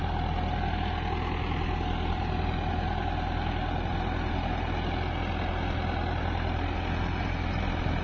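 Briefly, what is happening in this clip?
Tractor diesel engines and an excavator running.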